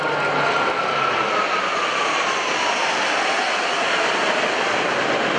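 Formation of F/A-18 Hornet jets, twin General Electric F404 turbofans each, passing overhead: a loud, steady jet rush with an engine whine that starts to fall in pitch about one and a half seconds in as they go by.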